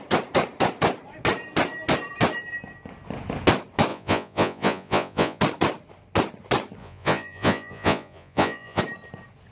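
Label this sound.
pistol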